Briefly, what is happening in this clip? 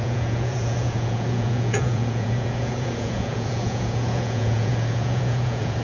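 Engine oil pouring in a steady stream from the open drain plug hole into a drain pan, over a loud, steady low hum, with a few faint ticks.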